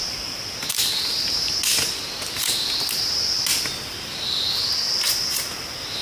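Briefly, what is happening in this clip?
Forest ambience with a steady high insect drone, broken by many sharp clicks and knocks.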